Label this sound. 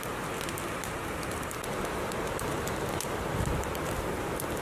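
campfire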